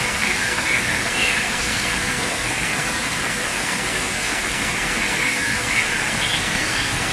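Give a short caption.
Shallow rocky stream running: a steady rush of flowing water, with brief high bird chirps now and then.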